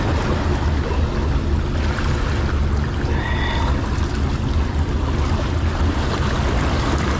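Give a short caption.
Steady low wind rumble on the microphone, over waves washing against the rocks.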